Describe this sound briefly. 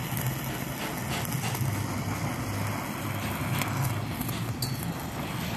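Gas brazing torch flame heating carbide tips on a steel earth auger blade for brass brazing: a steady rushing hiss with scattered small crackles and clicks. A low steady hum runs underneath.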